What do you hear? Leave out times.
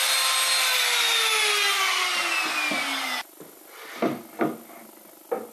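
Compact trim router cutting a groove into a pine pallet board, its high whine sagging in pitch as the bit takes load and recovering.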